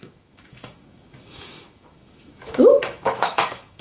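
Paper flashcards being handled and swapped on a wooden table: faint clicks and a soft rustle, then near the end a brief rising voice sound and a quick run of light taps.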